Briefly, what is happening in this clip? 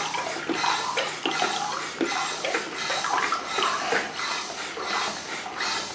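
Water splashing into a drinking glass from a hand-press pump on a water-gallon bottle.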